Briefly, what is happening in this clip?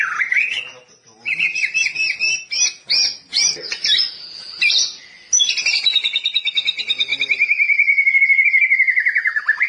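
White-rumped shama (murai batu) singing: fast trilled phrases, a varied run of sharp notes.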